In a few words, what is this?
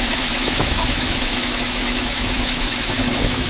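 background noise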